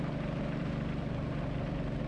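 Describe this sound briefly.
Engine of a river motorboat running steadily at a constant speed, a low even hum with water and hull noise over it.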